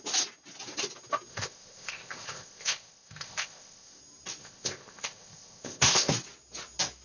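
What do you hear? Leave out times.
Hands handling and taking apart a plastic-cased retractable tape measure: irregular clicks, knocks and scrapes of the case and steel blade.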